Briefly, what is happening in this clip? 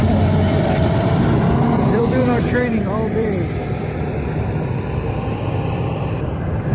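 Diesel engines of crawler bulldozers running as the machines work the dirt.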